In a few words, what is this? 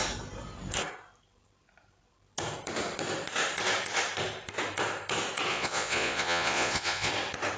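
meat pounding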